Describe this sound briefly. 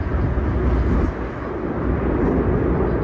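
Tokyu 2020 series electric train running at speed, heard from inside the passenger car: a steady rumble of wheels on rail mixed with traction motor and running noise.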